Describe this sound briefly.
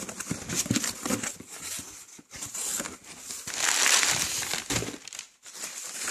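Hands unpacking a cardboard parcel.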